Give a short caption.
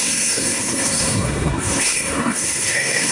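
A train passing close by, led by EMD GP38-2 diesel locomotives with their 16-cylinder two-stroke engines.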